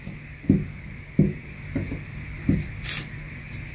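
Glue stick being dabbed and rubbed onto a small paper cut-out lying on a table, giving about five soft low taps.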